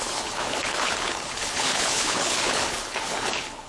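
Rustling and shuffling of a 3/4-collar (M69-style) nylon flak vest as it is lifted off a table and pulled on over the shoulders.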